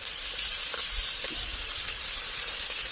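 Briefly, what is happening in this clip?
Mutton pieces frying with turmeric and other spices in an aluminium pot, a steel spoon scraping and clicking against the pot as they are stirred.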